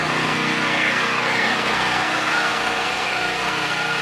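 An engine running steadily, with a higher whine that falls in pitch about a second in.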